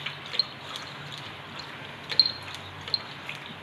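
A dog eating and moving about on a tile floor: scattered small clicks and smacks, the sharpest a little past halfway, over a low steady hum.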